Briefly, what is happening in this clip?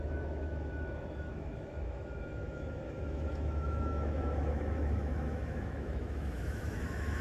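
Steady low rumble of outdoor background noise.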